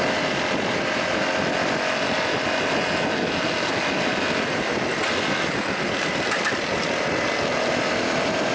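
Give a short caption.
Honda CRF250L single-cylinder engine running under way at a steady cruise, with the rush of wind and gravel road noise.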